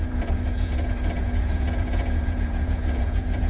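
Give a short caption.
The twin-turbocharged 393 cubic-inch small-block V8 of a 1965 Ford Mustang idling steadily, heard from inside the cabin, with a deep, even low rumble.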